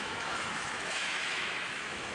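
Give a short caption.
Ice hockey rink ambience: a steady noisy wash of skates scraping on the ice, with voices of players and spectators mixed in.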